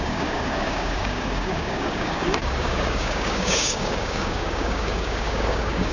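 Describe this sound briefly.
Small waves washing against a rocky shore, a steady rush of water.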